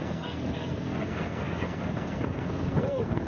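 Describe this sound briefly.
Wind rushing over the microphone of a moving motorcycle, with the engine's steady hum underneath.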